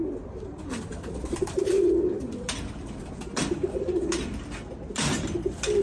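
Domestic pigeons cooing in short, low, repeated phrases, several times over, with a few sharp clicks; the loudest click comes about four and a half seconds in.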